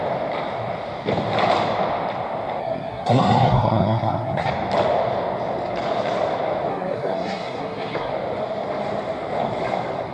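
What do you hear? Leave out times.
Ice hockey rink sounds during a pick-up game: skates scraping on the ice with sticks and pucks knocking, over a steady hum of arena noise.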